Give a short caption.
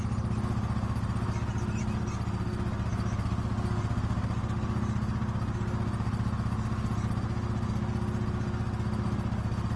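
Farm tractor's diesel engine running steadily at working revs.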